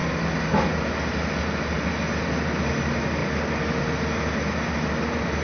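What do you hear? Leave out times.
Hyundai 215L SMART Plus crawler excavator's diesel engine running steadily under working load.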